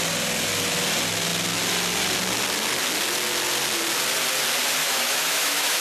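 Two-wheel-drive pulling tractor's supercharged engine at full throttle, running loud through open exhaust headers under the load of the pulling sled. The engine note shifts about two and a half seconds in.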